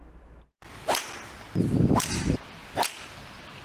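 Golf balls struck by clubs: three sharp cracks about a second apart, over a steady hiss.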